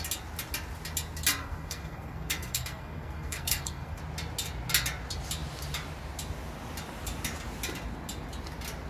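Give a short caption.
Honda VTX 1800's big V-twin idling through Cobra aftermarket exhaust pipes, a steady low rumble. Irregular sharp clicks sound over it throughout.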